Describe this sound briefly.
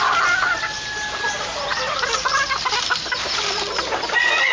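A flock of young Tarantula-line gamefowl cockerels clucking and calling as they feed, with crowing at times.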